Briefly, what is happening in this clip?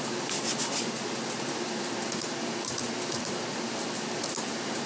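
Computer keyboard keys tapped one at a time, slowly and irregularly, in scattered single taps and short clusters, as a long command is typed with one hand. A faint steady low hum runs underneath.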